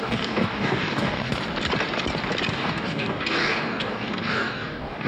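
Running footsteps on sand: irregular footfalls over a steady hiss of wind, with a louder rush of wind about two-thirds of the way through.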